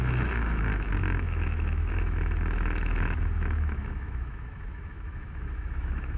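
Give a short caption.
Off-road vehicle engine running on a dirt-trail ride, its pitch rising and falling repeatedly as the throttle opens and closes, over a steady rush of noise.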